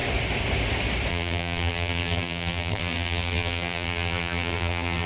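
Steady heavy rain from a supercell thunderstorm falling and splashing on the street, lawns and parked cars, with a single sharp tap about two and a half seconds in.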